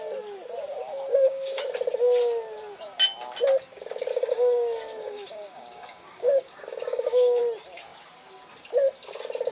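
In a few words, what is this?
dove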